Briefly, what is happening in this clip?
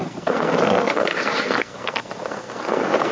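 Skateboard wheels rolling over brick and concrete, broken by several sharp clacks of the board striking the ground.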